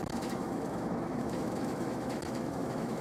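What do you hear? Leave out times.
Metro-Scania single-deck bus's diesel engine running steadily under way, heard from inside the passenger saloon along with the bus's road and body noise.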